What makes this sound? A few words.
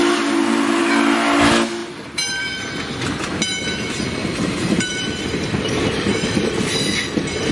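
steam train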